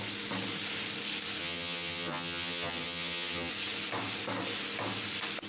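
Onions and cumin frying in oil in a white nonstick pan, a steady sizzle, as a black spatula stirs in freshly added ginger, green chilli and garlic paste, scraping across the pan every half second or so.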